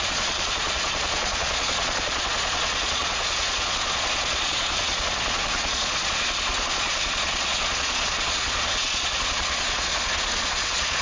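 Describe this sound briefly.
Bell 212 twin-turbine helicopter running on the ground, loud and steady: its two-blade main rotor beats in a fast, even thump over a constant high turbine whine.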